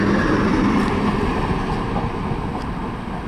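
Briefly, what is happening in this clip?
PKP Intercity passenger coaches rolling past on the rails and pulling away, their wheel rumble fading steadily as the tail of the train recedes.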